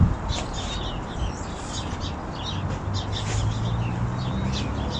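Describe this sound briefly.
Small birds chirping and calling, many short high notes throughout, over a steady low outdoor rumble.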